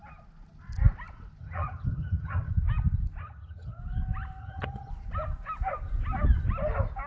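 A pack of hunting dogs baying in the distance, many overlapping yelps and barks, with one longer held note near the middle; hounds giving tongue like this signal they are on a wild boar's scent. Low rumbles of wind on the microphone come and go underneath.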